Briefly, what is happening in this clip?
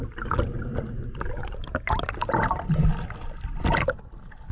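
Seawater sloshing and splashing against a camera held at the surface while snorkeling, with irregular sharp splashes as it dips in and out of the water.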